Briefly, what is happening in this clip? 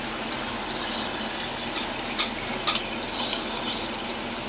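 A few sharp clicks and taps of hard plastic card holders being handled and set down on a table, over a steady low hum.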